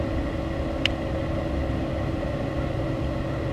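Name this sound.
boat motor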